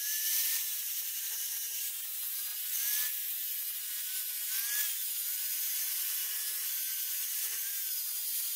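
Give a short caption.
Angle grinder running with an abrasive disc pressed against a wooden sword grip, the disc scraping and grinding away the wood. Over the grinding.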